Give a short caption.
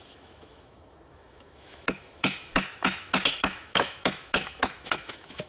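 Two bushcraft knives being batoned through short lengths of wood.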